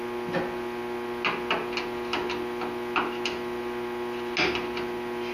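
Thin metal tool scraping and clicking inside a seat-belt anchor hole in a car body, picking out weld slag, in about ten short, irregular strokes, the loudest a little before the end. A steady electrical hum runs underneath.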